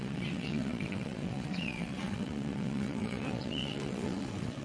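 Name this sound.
ambience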